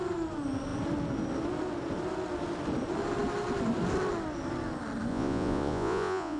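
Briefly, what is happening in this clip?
The brushless motors and propellers of a 6-inch 4S FPV quadcopter whine loudly, heard from the camera on board. The pitch rises and falls constantly with the throttle.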